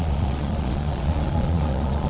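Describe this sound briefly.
Metal ladle and spatula scraping and knocking against a wok as fried rice is stirred and tossed, over the steady low roar of the gas wok burner.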